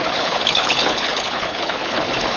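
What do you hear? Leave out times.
Heavy rain falling steadily on the car's roof, heard from inside the car. A few sharp clicks and clinks come from a glass bottle and a steel cup being handled.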